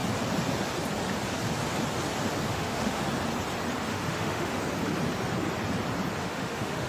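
Flash-flood water rushing fast down a flooded street, a loud steady rush of water.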